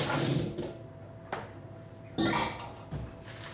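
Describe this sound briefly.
Bowl and baking tray clattering as oiled, diced pumpkin is tipped out of the bowl onto the baking tray and knocked out. There are two spells of clatter with a single knock between them.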